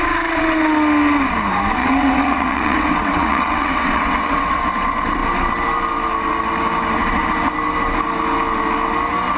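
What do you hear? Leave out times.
Racing motorcycle's engine running at high, steady revs over heavy wind noise.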